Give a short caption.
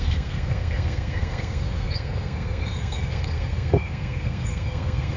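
Outdoor ambience: scattered short bird chirps over a steady low rumble.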